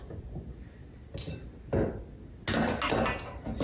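Clicks, knocks and clatters of a KitchenAid stand mixer being put together: the mixing attachment fitted on and the stainless steel bowl set onto the base. A few separate knocks, with the loudest cluster about three seconds in.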